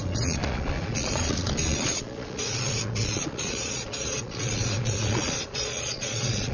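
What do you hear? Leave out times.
Aerosol spray paint can hissing as a first coat is laid on, cut off briefly again and again as the nozzle is let go between strokes.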